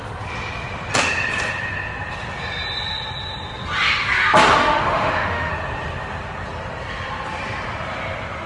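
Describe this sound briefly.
Sharp thuds echoing in a large hard-walled hall, three in all.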